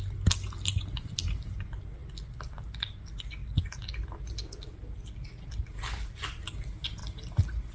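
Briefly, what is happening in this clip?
British shorthair kitten eating raw minced meat: wet chewing with many small, irregular clicks of its mouth and teeth.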